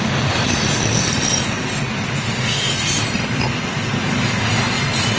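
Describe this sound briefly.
Loaded container wagons of a long freight train rolling past close by: a steady rumble of wheels on rail.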